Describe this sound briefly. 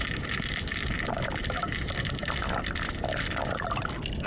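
Underwater noise picked up by a camera in its housing while freediving: a steady low rumble and hiss.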